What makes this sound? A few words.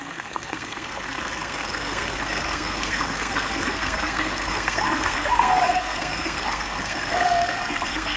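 stream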